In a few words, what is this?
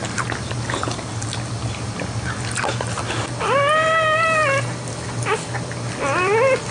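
dog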